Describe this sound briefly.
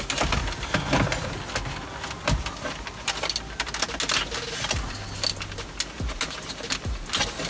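Plastic dashboard trim surround around the climate control panel being worked loose and pulled free by hand, giving scattered clicks and knocks of plastic clips and trim.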